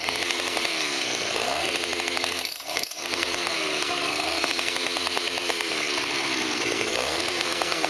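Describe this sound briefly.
Petrol-powered jackhammer driving tent stakes into the ground.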